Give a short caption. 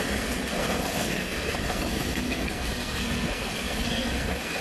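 Freight train of covered hopper cars rolling past close by: a steady rumble of steel wheels on rail, with repeated clacks as the wheels cross the rail joints.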